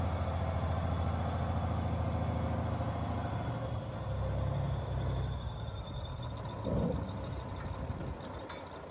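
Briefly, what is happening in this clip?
Caterpillar C15 diesel engine of a Kenworth T800 log truck running, with a steady high whistle over it.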